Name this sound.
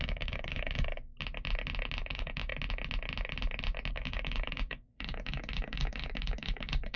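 mechanical keyboard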